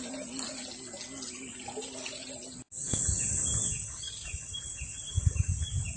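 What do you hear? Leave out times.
Garden ambience: a steady high-pitched insect drone with light rustling and snapping of leaves and stems as tomatoes and basil are picked by hand.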